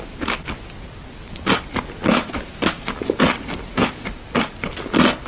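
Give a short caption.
Crunchy bites and chewing of a chocolate-coated treat: a steady run of crisp crunches and mouth sounds.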